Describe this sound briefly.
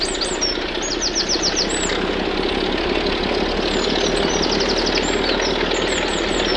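Diesel train engine growing steadily louder as it approaches, with small birds chirping throughout.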